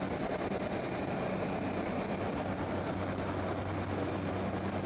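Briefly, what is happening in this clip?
Light airplane's piston engine and propeller at takeoff power, heard inside the cockpit as a loud, steady low drone through the takeoff roll and into the climb.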